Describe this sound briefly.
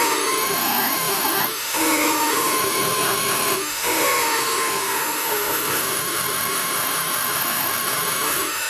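Electric angle grinder with a flap disc running under load, grinding spot welds and rust off the sheet-metal cab panel with a steady high whine.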